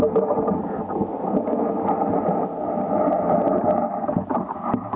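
Muffled underwater noise picked up through an underwater camera's housing: a steady murky rumble with a few scattered clicks.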